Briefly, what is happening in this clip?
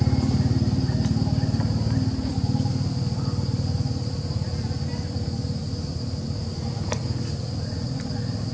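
Outdoor forest ambience.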